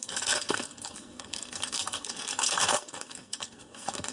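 Silver foil trading-card pack being torn open and its wrapper crinkled in the hands: irregular crackling, loudest about half a second in and again just before three seconds, then fading to light rustling.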